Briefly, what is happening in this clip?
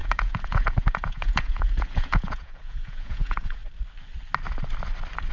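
Mountain bike clattering and rattling over rocky trail at speed: a quick, uneven run of sharp knocks from the tyres striking rocks and roots and the chain and frame banging, over a steady low rumble of wind on the camera microphone.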